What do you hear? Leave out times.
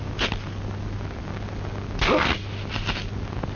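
Hoe chopping into hard, dry soil: a series of dull strikes.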